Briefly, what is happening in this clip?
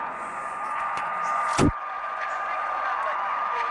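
Weak long-distance mediumwave AM reception of All India Radio on 1566 kHz: a faint, unintelligible voice buried in hiss, under a steady whistling tone.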